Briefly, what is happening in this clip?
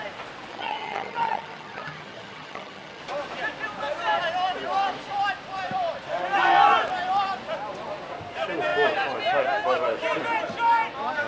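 Speech: a voice talking almost continuously, its words not made out.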